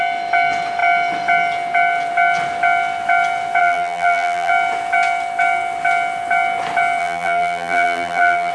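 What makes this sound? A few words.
crossing bell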